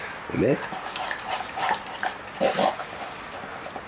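A dog's soft grunt-like vocal sounds as it takes a treat from a hand: a rising one about half a second in and another near three seconds, with small mouth clicks between them. It is at most a little 'nam nam' whisper, the kind of noise this dog sometimes makes loudly when fed.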